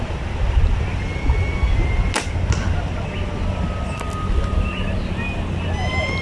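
Slingshot shot: the rubber bands snap forward as a steel ball is released, one sharp crack about two seconds in, with a fainter click just after. Faint high chirps sound in the background.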